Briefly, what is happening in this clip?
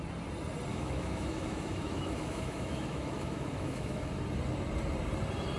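JCB backhoe loader's diesel engine running steadily as the machine drives across the mud.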